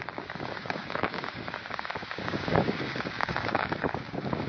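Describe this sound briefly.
Aerial firework shells bursting overhead.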